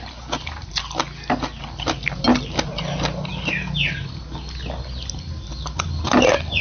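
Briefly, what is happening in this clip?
Close-miked eating: wet chewing and lip smacking of hand-eaten rice and fried food, with sharp crunchy bites and clicks.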